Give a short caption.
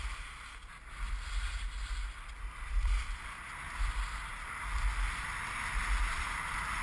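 Skis sliding and scraping over the snow of the piste during a descent, heard as a steady hiss, with wind buffeting the helmet-mounted GoPro's microphone as a gusty rumble.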